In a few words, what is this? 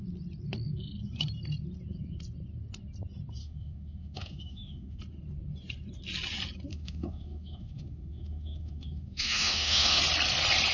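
frying fish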